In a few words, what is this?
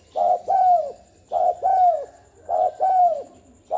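dove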